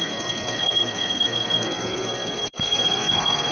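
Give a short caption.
Temple bell rung rapidly and continuously during the puja, a steady high-pitched ring with a fast even pulse.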